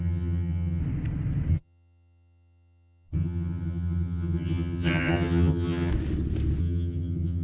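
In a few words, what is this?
rumble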